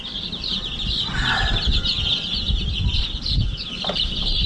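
A crowd of young chicks peeping continuously, a dense high chorus of short falling cheeps, with one louder, lower call about a second in. Scattered low thumps and rustles come from the chicks being handled.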